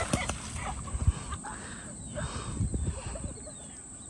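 Feet running and splashing through shallow river water, a quick run of splashes at first, then softer patches of splashing as the runner moves away.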